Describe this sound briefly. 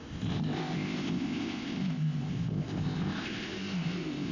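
2013 Dodge Viper SRT's 8.4-litre V10 idling.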